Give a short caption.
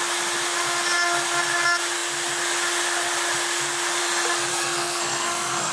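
Handheld router mounted as a CNC spindle, running steadily with a constant whine while its bit carves a logo into a wooden board, with higher tones that come and go.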